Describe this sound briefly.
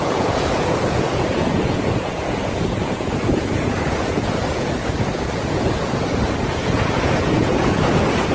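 Ocean surf breaking steadily on a sandy beach, with wind rumbling on the microphone.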